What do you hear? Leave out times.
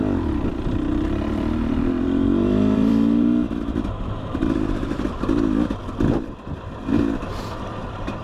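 2021 Husqvarna TE250i two-stroke dirt bike engine, its pitch rising and falling again and again as the throttle is opened and closed, with scattered clattering knocks.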